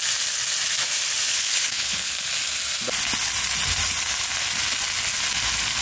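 Freshly added shredded cabbage sizzling steadily in hot oil in a wok.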